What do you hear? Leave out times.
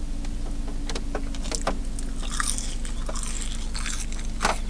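A person chewing a mouthful of French fries dipped in sauce, with scattered small clicks and mouth sounds over a steady low hum.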